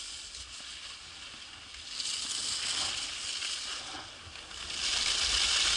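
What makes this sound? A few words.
skis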